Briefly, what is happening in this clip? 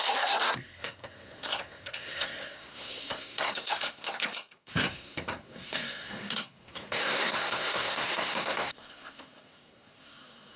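A run of workshop tool sounds cut together.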